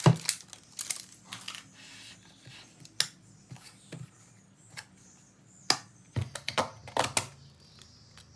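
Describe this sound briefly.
A plastic yoghurt tub being opened by hand: scattered crinkles, crackles and clicks of its plastic lid and packaging.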